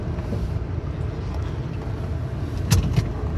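Low, steady rumble of a car driving slowly, heard from inside the cabin, with two short knocks close together about two and a half seconds in.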